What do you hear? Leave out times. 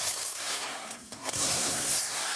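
A 26 mm rotary hammer drill with a flat chisel bit hammering a channel into a brick wall. Its motor whines under the rapid hammer blows, and it stops briefly a few times before starting again.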